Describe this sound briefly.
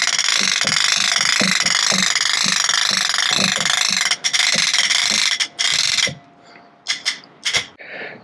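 Hand crank of a 10 ft patio umbrella winding the canopy open.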